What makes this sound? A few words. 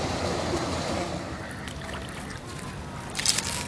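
engine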